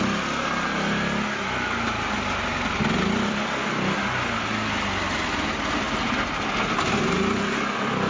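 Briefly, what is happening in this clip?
Mini tractor's small engine running under load as it churns through deep mud and water.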